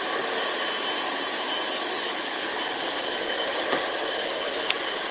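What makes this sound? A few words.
jet airliner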